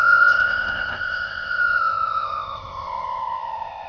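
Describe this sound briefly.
A siren wailing.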